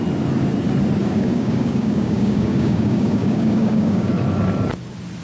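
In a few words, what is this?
race car engine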